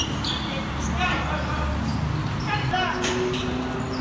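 Basketball bouncing on a hard outdoor court during a pickup game, with players' voices calling out over the play.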